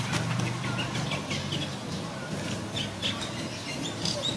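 Scattered short, high-pitched chirps and squeaks, many in quick succession, some sliding up or down in pitch, over a faint steady low hum.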